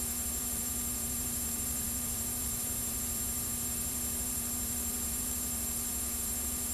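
Steady electrical hum and hiss with nothing else in it: the empty soundtrack of a silent film transfer.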